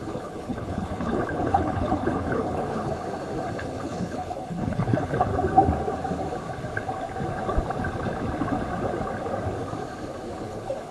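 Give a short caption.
Scuba divers breathing through their regulators underwater.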